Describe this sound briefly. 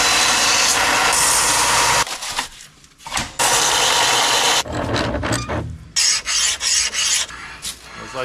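Hand abrading of an old hatchet: steel wool scrubbed along the wooden handle to strip its lacquer and paint, and abrasives worked over the steel head. It comes in several separate bouts of scratchy rubbing.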